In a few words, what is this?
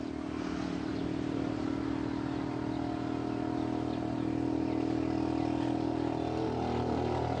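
engine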